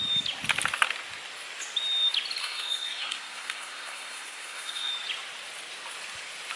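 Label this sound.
clay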